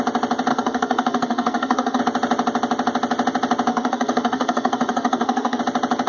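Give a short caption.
Braun Tassimo pod coffee machine running its pump while brewing, a loud, steady, tractor-like buzzing hum that the owner says is normal for this machine.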